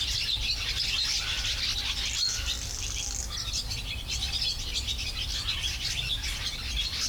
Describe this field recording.
Kienitz, river Oder, Oderbruch, early morning, swallows gathering in a tree, they're about to leave, summer's over. Heard on the balcony of a guesthouse. (Sony PCM D50, DPA4060)